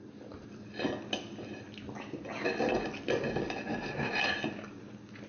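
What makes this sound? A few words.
cutlery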